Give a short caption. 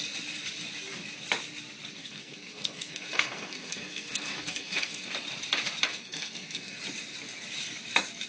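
K'NEX plastic roller coaster model running: a steady fine clatter from its plastic chain lift and the car rolling along the plastic track, with a few sharper clicks standing out.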